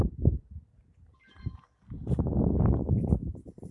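Thumps and a low rumbling rush of noise on the microphone while walking with a GNSS survey pole, with a faint short tone about one and a half seconds in.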